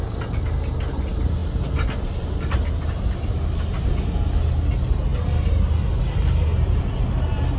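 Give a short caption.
Steady low hum of the wooden charter boat's onboard machinery.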